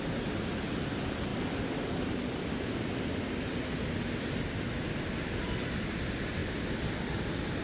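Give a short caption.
Steady, even rush of a fast-flowing stream.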